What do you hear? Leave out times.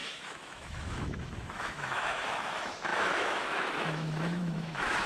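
Wind buffeting a skier's camera microphone, with the hiss of skis carving across packed snow swelling in bursts with the turns.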